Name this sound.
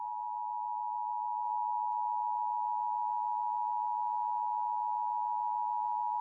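emergency alert tone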